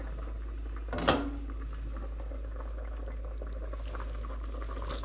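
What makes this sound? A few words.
cooking pot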